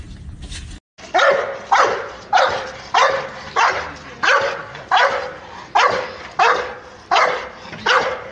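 A large bully-type dog barking over and over in a steady rhythm, about one and a half barks a second, starting about a second in while it lunges on its leash.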